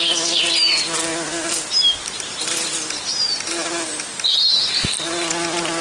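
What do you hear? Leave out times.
Bumblebee buzzing in flight.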